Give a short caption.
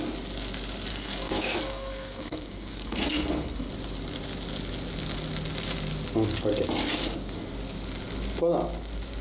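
Noodles stir-frying in a kadai: a steady sizzle, with a perforated steel spoon scraping and knocking against the pan at irregular intervals as the noodles are tossed.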